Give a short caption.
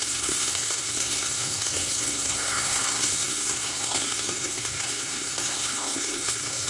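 Okra frying in hot oil in a covered pan: a steady sizzle.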